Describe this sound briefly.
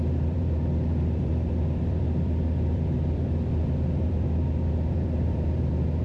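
Beechcraft Bonanza V35's six-cylinder piston engine and propeller droning steadily in cruise, heard inside the cabin as a loud, even low hum.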